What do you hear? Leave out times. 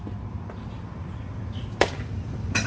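Baseball bat hitting soft-tossed baseballs.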